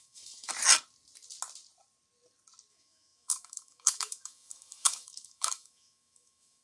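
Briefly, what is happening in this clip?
Scattered short crackling, tearing noises.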